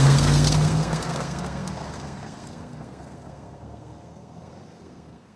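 An SUV's engine revving as it pulls away, its wheels spinning in loose soil and spraying dirt. The sound is loudest at the start and fades steadily as the car drives off, dying away after about four seconds.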